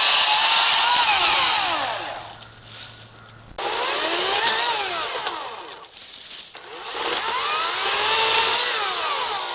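EGO 56V battery chainsaw's electric motor and chain cutting through a fallen pine log. It runs at a steady high whine, then winds down about one and a half seconds in. After a break, its pitch rises and falls several times and settles near the end.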